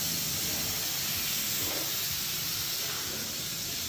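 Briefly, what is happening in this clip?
High-pressure water spraying from a self-serve car wash wand onto a soapy car body, a steady hiss with a steady low hum underneath.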